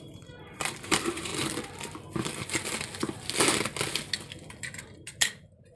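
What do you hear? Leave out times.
Plastic courier mailer and bubble wrap crinkling and crackling as hands unwrap a packaged box.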